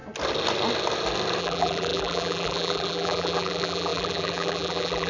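Food processor motor running steadily, its blade mixing flour, butter and water into shortcrust pastry dough; it starts about a third of a second in.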